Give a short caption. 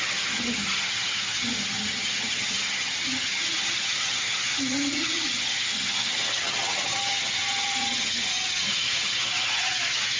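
Steady hiss with a low hum underneath, faint distant voices now and then, and a few light clicks.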